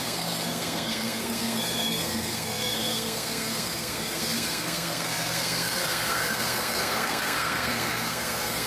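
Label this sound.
vehicle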